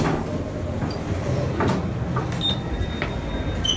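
Lift arriving and its sliding doors opening: a low rumble with a few clunks, and a thin high tone in the last second or so.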